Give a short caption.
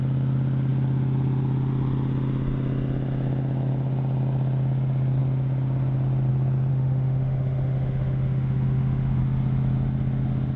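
Big articulated farm tractor's diesel engine running at steady revs.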